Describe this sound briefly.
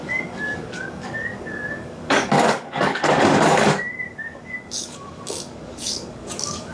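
A man whistling a tune in short notes.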